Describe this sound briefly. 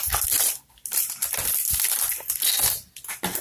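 Pages of a hardcover picture book being turned and the book pressed open: paper rustling and crinkling in irregular bursts, with a few soft thumps.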